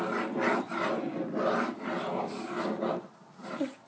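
A crayon scribbled back and forth on paper lying on a high-chair tray: a quick, rhythmic scratching of two or three strokes a second that stops about two and a half seconds in.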